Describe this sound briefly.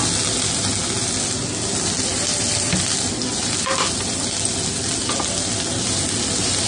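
Oil sizzling steadily in a frying pan of sliced onion, garlic and bell pepper strips, stirred with a wooden spatula.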